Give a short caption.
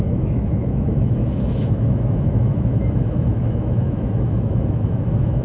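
Steady low running rumble of an E7/W7-series Hokuriku Shinkansen train heard inside the passenger cabin.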